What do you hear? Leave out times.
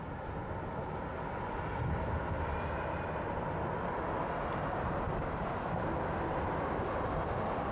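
Outdoor noise at a fireworks display.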